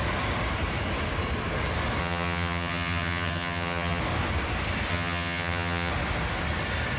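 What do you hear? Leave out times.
Freight train's hopper cars rolling across a steel girder bridge: a steady, loud rumble of wheels on rail.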